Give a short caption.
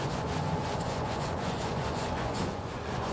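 Paintbrush scrubbing liquid wood hardener into soft, water-swollen pressed-wood threshold, a run of short, irregular rubbing strokes.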